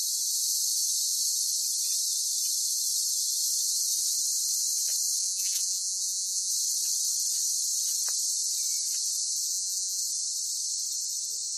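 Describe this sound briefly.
Dense chorus of forest insects, a steady high-pitched shrill.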